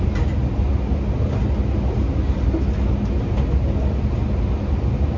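Steady low rumble and hum of a commercial kitchen's running equipment, with a few faint clicks about half a second in, one and a half seconds in and near the end.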